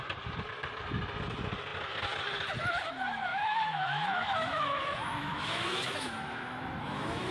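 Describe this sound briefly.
Nissan Skyline GT-R R33's RB26DETT twin-turbo straight-six revving up and down through a drift, with tyres squealing. The engine pitch rises and falls repeatedly.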